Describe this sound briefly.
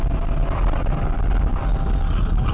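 Road and engine noise heard from inside a moving car through a dashcam microphone: a steady low rumble with tyre and wind noise.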